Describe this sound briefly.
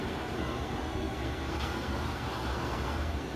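Steady low rumble inside a moving Ferris wheel gondola.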